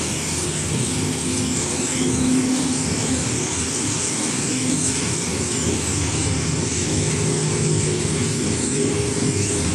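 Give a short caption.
Recycling line for used cement sacks running: steady machinery noise from conveyors and processing machines, with a constant low hum.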